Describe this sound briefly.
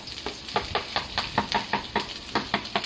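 Diced ingredients sizzling in hot oil in a nonstick frying pan.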